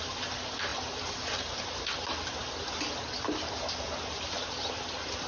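Aquarium water trickling and circulating steadily over a low hum, with a few short sharp clicks between about a half and three seconds in.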